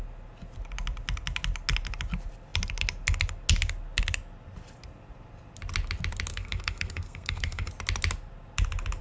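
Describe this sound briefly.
Typing on a Klippe T 60% mechanical keyboard with Alpaca linear switches lubed with Krytox 205g0 and filmed, on a carbon fiber plate with GMK Nautilus keycaps.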